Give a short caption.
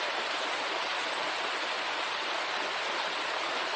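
Steady rush of a small waterfall splashing into a rocky pool: an even, unbroken hiss of falling water.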